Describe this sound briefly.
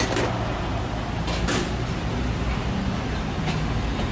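Scattered short metallic knocks and clanks of a car wheel being taken off, the lug nuts and tyre being handled, over a steady low hum.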